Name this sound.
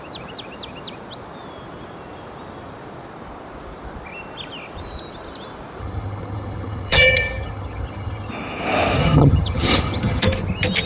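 air rifle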